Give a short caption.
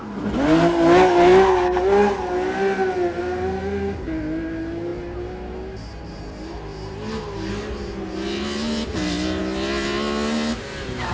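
BMW E46 M3 hill-climb race car at full throttle, its engine revving up and falling back through corners and gear changes, with tyre squeal as it slides through the bends.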